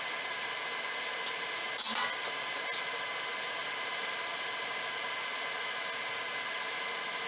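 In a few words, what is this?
MIG welder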